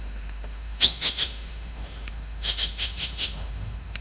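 Steps crunching on a dirt-and-gravel path, in two short clusters of clicks about a second in and again near three seconds, over a steady high insect drone.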